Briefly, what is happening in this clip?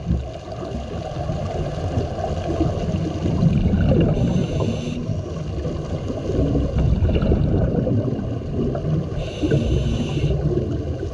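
Scuba diver breathing through a regulator, heard underwater.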